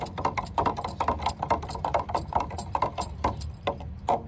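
A stick stirring mustard-cake slurry in a plastic jar, knocking against the jar's sides several times a second in an irregular clatter.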